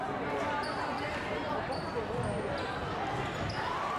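Live basketball game sound: a basketball dribbling on the hardwood court over steady crowd chatter, with several short high-pitched squeaks of sneakers on the floor.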